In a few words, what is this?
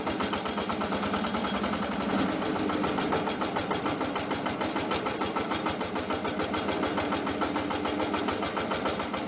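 small engine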